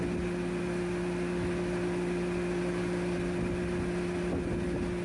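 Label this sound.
boring machine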